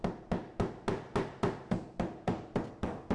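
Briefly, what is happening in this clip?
Pork loin for tonkatsu being pounded flat with a meat mallet on a wooden cutting board.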